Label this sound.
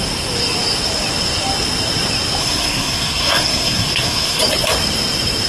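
pouring liquid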